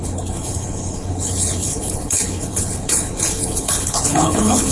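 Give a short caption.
A few sharp metallic clinks of steel hand tools.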